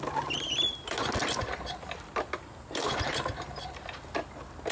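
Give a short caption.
Walk-behind lawnmower being pull-started.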